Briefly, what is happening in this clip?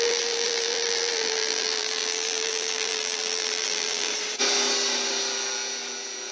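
Angle grinder with a thin cut-off wheel slicing through a steel brake pedal arm: a steady motor whine with the hiss of the disc biting the metal. The whine dips in pitch a couple of times as the wheel is pressed into the cut.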